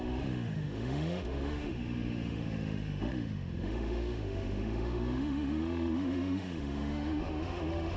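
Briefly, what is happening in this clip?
Dirt bike engine heard from the rider's own bike, revving up and down again and again as the throttle is opened and closed through the track's bumps and turns.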